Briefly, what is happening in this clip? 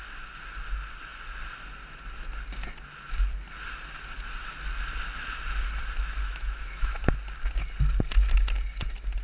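Mountain bike descending a dirt singletrack, heard from a helmet-mounted camera: wind buffets the microphone with a low rumble that rises and falls, over a steady hiss of the ride.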